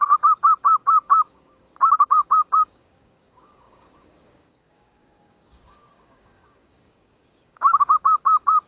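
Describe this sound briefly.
Zebra dove cooing.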